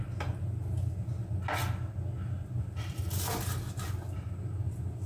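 A sharp kitchen knife cutting garlic chives on a cutting board: a few separate knife strokes, the three loudest nearly two seconds apart, over a steady low hum.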